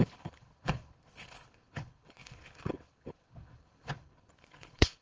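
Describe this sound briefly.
Hands squeezing, stretching and kneading a big lump of slime studded with foam beads.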